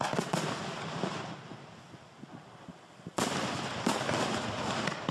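Aerial display fireworks bursting: a quick run of sharp bangs just after the start, then a louder bang about three and a half seconds in followed by a rough hiss, with a few more bangs near the end.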